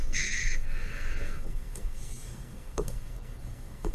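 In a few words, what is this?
stylus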